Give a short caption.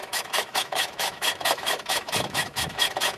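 Hand ratchet wrench clicking rapidly in three long spells, with scattered single clicks between, as it backs out the bolts of the upper fan shroud.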